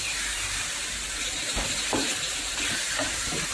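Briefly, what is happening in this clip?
Fish, tomatoes and bottle gourd sizzling in their own juices in a frying pan over a gas flame.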